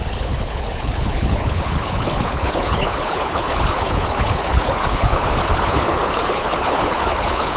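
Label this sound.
river rapids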